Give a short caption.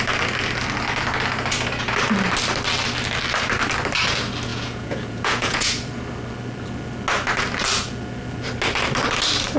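Small objects clicking and skittering across a hard, shiny floor as a cat chases and swats at them.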